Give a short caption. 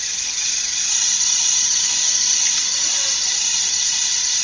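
Mini lathe running with an aluminium block turning in its four-jaw chuck while a tailstock drill bit bores into it.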